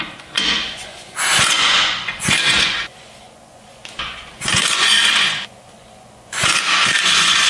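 Ingersoll Rand 2235 air impact wrench running in three bursts of about a second each, with a few short blips before them, as it loosens the three lower ball joint bolts under the steering knuckle.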